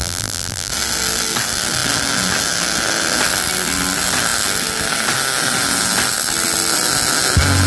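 Wire-feed welder arc crackling and hissing steadily as a bead is run on a steel support tube.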